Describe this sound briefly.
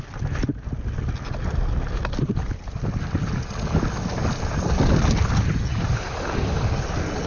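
Wind buffeting an action camera's microphone during a fast hardtail mountain bike descent, in uneven gusts, with the tyres rolling over dirt and rock and short knocks from the bike over bumps.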